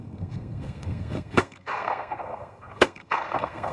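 Two shotgun shots about a second and a half apart, fired at a pair of clay targets.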